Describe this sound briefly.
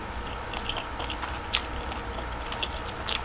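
Close-miked chewing of a mouthful of spicy instant noodles, with irregular wet mouth clicks and smacks.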